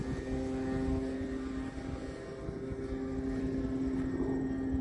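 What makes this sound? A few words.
RC airplane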